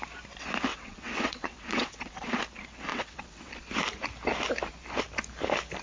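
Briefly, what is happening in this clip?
A toddler chewing and eating soft fruit close to the microphone.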